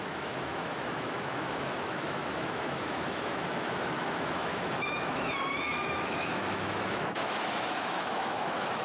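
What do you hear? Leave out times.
City street traffic noise: a steady wash of cars and trucks passing.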